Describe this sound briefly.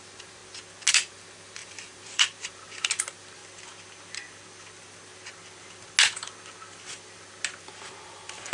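Snap-in clips of an LG K61's plastic middle frame popping loose one at a time as a plastic pick pries it off.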